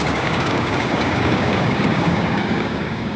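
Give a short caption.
Ride-on miniature train running past on its track.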